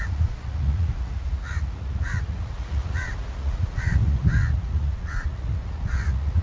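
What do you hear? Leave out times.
Crows cawing repeatedly: about a dozen short, harsh calls spread through the stretch, over a steady low rumble.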